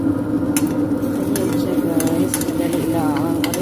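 Chapati frying in a nonstick pan: a steady low sizzle with a few light clicks of a spatula against the pan.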